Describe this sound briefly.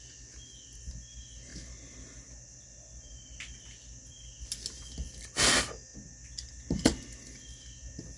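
Scattered small knocks and clicks of hand tools and carburetor parts being handled on a shop towel.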